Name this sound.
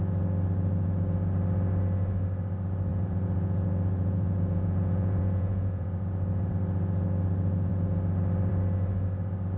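ferry engine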